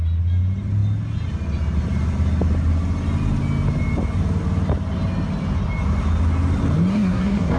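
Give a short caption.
A 327 V8 with a four-barrel carburettor and dual Flowmaster mufflers pulls the car along, heard from inside the cabin.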